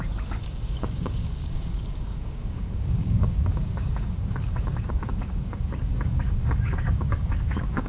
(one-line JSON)
{"title": "The new duck pond, Reading, UK - The morning duck ritual", "date": "2015-08-11 07:00:00", "description": "We recently got three lovely Khaki Campbell ducks - my favourite breed - and installed them in an enclosure with a pond and the duck house that my family bought me for my birthday. Now each morning starts with the nice ritual of opening up the duck house, cleaning their food bowl and replacing the food in it, cleaning their water dish and tidying up the straw in their duck house. While I do these simple care things for the ducks they flap and quack and make a noise, as they do not really enjoy human interference in their duck lives. I love the duck buddies already, and especially the wonderful sounds they bring into our lives. Hopefully one day soon there will also be some eggs...", "latitude": "51.44", "longitude": "-0.97", "altitude": "55", "timezone": "Europe/London"}